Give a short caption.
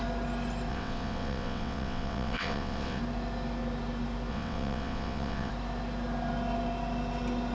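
Sharp clicks of a computer keyboard and mouse, scattered singly and in quick clusters, over a steady low hum.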